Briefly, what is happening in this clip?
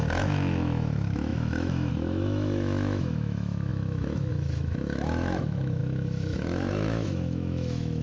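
Small dirt bike engine running under two riders, its pitch rising and falling again and again with the throttle as it pulls away.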